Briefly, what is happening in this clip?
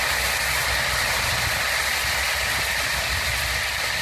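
Small fish frying in hot oil in a wok.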